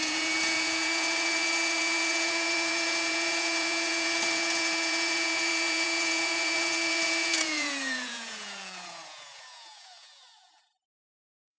Sound effects > Objects / House appliances
mixer-speed-4
A kitchen mixer running at the speed 4. Recorded with Zoom H6 and SGH-6 Shotgun mic capsule.
mixer, motor, speed